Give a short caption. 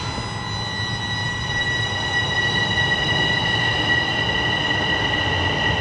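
Toronto Rocket subway train pulling out of a station: two thuds as the doors shut.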